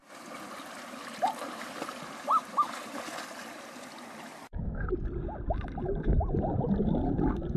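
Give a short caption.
A person splashing and wading in a shallow rocky stream, heard muffled and deep in two stretches.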